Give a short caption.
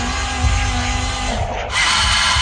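Small electric motors of a Huina remote-control toy excavator whining as it drives and pivots on its plastic crawler tracks. The whine runs in three spells.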